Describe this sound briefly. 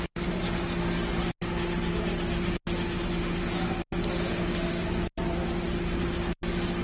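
Pencil scratching on paper as a drawing is shaded, over a steady low hum.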